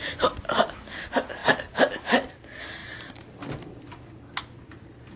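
Scattered knocks and rustles of the camera being carried through a doorway, then a few separate sharp clicks in the second half. The clicks are a ring light's inline cord switch being pressed, and the light stays dead after a lightning surge.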